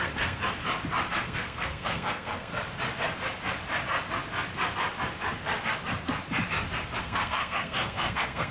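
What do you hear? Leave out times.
J94 'Austerity' 0-6-0 saddle-tank steam locomotive working hard up a steep gradient with a heavy train.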